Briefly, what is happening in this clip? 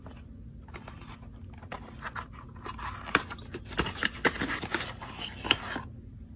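Paperboard carton being handled and opened.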